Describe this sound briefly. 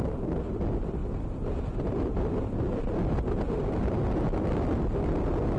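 Steady, loud wind rumble buffeting the microphone of a motorcycle at highway speed. The Yamaha XT 350's single-cylinder four-stroke engine runs underneath the wind.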